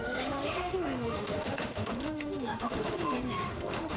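Children's voices talking and calling out, with several sharp clicks around the middle.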